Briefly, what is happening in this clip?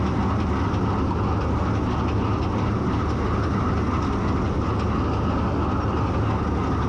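Bizon Z056 combine harvester running steadily while harvesting triticale: the engine and threshing machinery together make a loud, constant mechanical noise with a deep engine hum underneath.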